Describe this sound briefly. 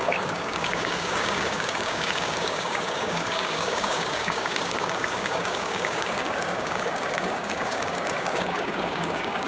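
Shallow stream running over rocks: a steady rush of water whose tone shifts abruptly a few times, with a few sharp crackles from the small wood fire.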